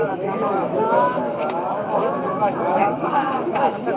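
Several people talking at once, indistinct overlapping voices.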